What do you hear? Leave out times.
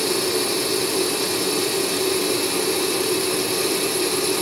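Powder-bed 3D printer running: a steady mechanical hum and whir of its drives and recoater carriage, with no distinct strokes.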